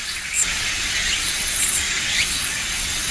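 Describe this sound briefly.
Scattered short bird calls over a steady high-pitched insect buzz.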